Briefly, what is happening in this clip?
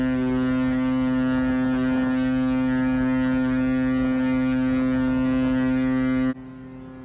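Ship's horn sounding one long, steady blast, a low tone with many overtones, sounded as a memorial salute.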